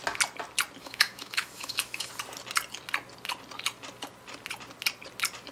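A person chewing a mouthful of raw beef sashimi (yuk-sashimi), wet mouth clicks and smacks coming about three times a second.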